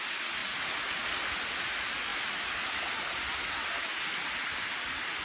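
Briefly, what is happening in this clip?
Steady rushing of water running over travertine terraces, an even hiss with no breaks.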